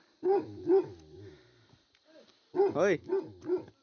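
A dog barking: two sharp barks about half a second and a second in, then a quick run of four or five barks near the end.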